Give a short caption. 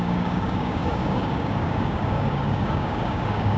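Steady road traffic noise with heavy vehicle engines running, a dense continuous rumble.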